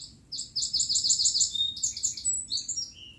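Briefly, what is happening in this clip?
Wild songbird singing in two phrases.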